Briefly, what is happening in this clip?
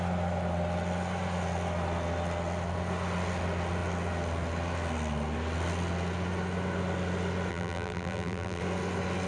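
Kubota DC70 tracked combine harvester, refitted with a rotary tiller, running its diesel engine steadily under load as it tills a flooded rice paddy.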